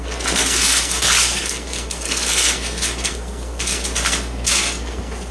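Irregular crinkling and rustling of wrapping being handled in a run of short bursts, as chilled pie crust is unwrapped.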